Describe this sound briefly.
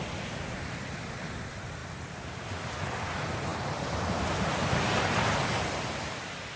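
Small waves breaking and washing up a sandy beach.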